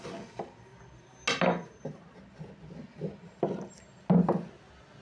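Wooden rolling pins knocking on a wooden table as dough is rolled out: a sharp knock about one and a half seconds in, then two more close together a little past halfway, each ringing briefly.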